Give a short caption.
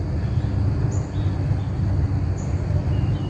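Outdoor ambience of insects and birds.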